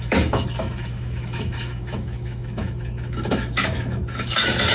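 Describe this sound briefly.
Glass beakers and ice cubes clinking and knocking together as a beaker of chilled reaction mixture is set down into an ice-water bath. The clinks come in bursts.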